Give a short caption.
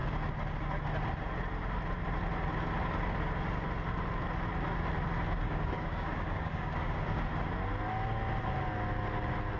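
Light aircraft's propeller engine running, heard from inside the cockpit.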